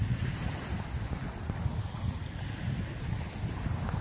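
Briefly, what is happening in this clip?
Small waves washing onto a sandy lake shore, with wind buffeting the microphone in a steady, uneven low rumble.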